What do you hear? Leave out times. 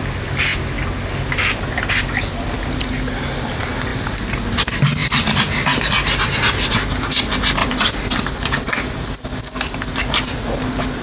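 Pug puppy making small dog noises amid scattered clicks while it is handled.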